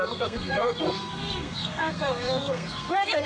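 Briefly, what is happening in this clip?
Chickens clucking, with people's voices over them.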